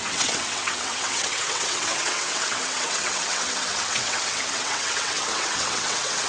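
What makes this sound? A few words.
stream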